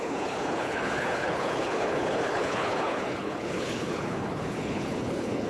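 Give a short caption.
Boeing 737-800's twin CFM56-7B turbofan engines spooling up to takeoff thrust. The engine sound grows steadily louder.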